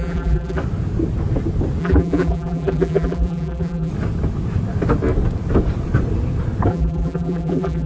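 Small clicks, taps and rustles of hands handling fishing line and a hook close to the microphone, with a sharper knock about one and a half seconds in, over a steady low rumble.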